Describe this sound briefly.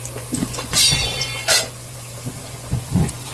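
Kitchen clatter of things being picked up and set down: a few sharp knocks and clicks.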